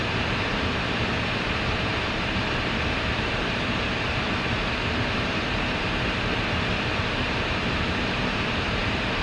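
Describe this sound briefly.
Steady, even hiss of background noise with a faint hum under it, without any distinct sound events.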